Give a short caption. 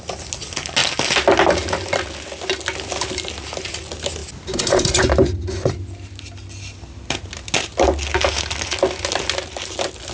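Hands squeezing and crushing chunks of a dried, reformed gym chalk slab: a continuous run of crunchy crackling and crumbling grit, with a few short pauses between handfuls.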